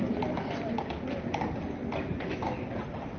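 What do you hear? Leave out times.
Busy pedestrian street: passers-by talking.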